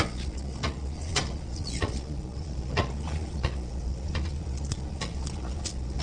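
Irregular sharp clicks and knocks from a heavy fishing rod and reel as an angler pumps and winds against a hooked yellowfin tuna, over a steady low rumble of the boat.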